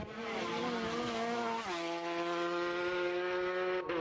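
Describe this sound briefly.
Honda RC213V V4 racing motorcycle at full throttle.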